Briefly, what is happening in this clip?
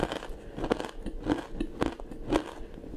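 Shaved ice dusted with matcha powder crunched and chewed close to a clip-on microphone.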